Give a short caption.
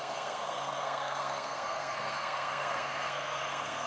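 Turbine and main rotor of a 1:5 scale RC Bell AH-1W Super Cobra, driven by a Jakadofsky PRO X model turbine, in flight: a steady high turbine whine over rotor noise.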